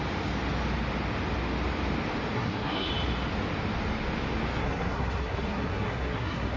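Steady background rumble and hiss, with a brief high beep-like tone about two and a half seconds in and a few faint light clicks a couple of seconds later.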